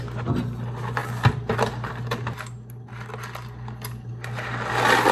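Dry penne pasta rattling out of its cardboard box into a stainless steel measuring cup: scattered clicks and clatter of the box and pieces, then a denser rush of penne pouring into the metal cup near the end.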